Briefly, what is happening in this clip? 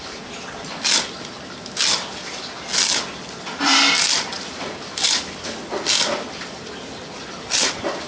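A kitchen knife chopping a bundle of pandan leaves on a wooden chopping board.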